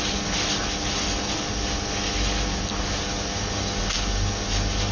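A large calligraphy brush, loaded with ink, rubbing softly across paper, heard faintly over a steady low hum and hiss, with a couple of small clicks.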